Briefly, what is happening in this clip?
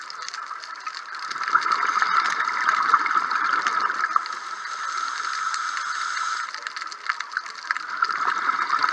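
Scuba diver breathing through a regulator underwater.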